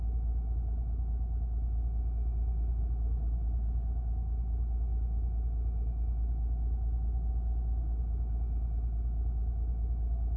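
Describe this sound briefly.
Fishing boat's engine running steadily with a low rumble, with a faint high whine that wavers slightly in pitch.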